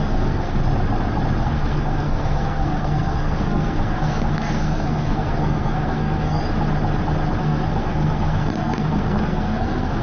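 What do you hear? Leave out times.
Scania OmniLink CL94UB city bus with its engine running, a steady low hum that does not change pitch.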